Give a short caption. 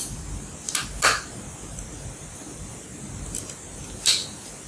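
Sharp clicks and taps of a Samsung 860 EVO 2.5-inch SSD being fitted into a laptop's metal hard-drive caddy. There are about six, spaced irregularly.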